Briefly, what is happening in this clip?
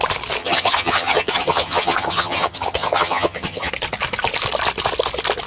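A small plastic soy-sauce pump spray bottle filled with water, sprayed quickly again and again: sharp pump clicks, each with a short hiss of mist.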